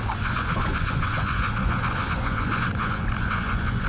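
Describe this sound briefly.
Suzuki outboard motor running steadily at trolling speed, a low even hum under the rush of water along the hull and wind on the microphone.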